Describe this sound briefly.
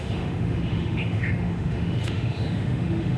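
Small birds chirping: a scattering of short, high calls, several sliding downward, over a steady low background rumble.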